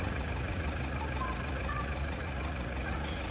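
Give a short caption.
Steady low rumble of a running vehicle engine, even throughout.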